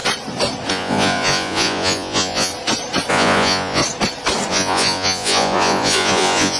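Several sledgehammers striking the same spot one after another in a fast, even rotation, about three or four blows a second, each blow a sharp ringing clank.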